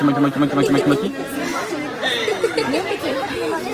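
Overlapping chatter of several people talking, with one voice held on a steady note for about the first second.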